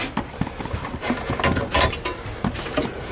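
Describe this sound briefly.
A sheet-metal converter box being handled and slid into a metal compartment: irregular clanks, knocks and scraping of metal on metal.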